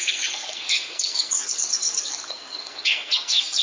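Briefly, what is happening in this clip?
Several songbirds singing and chirping at once, short high phrases overlapping one after another.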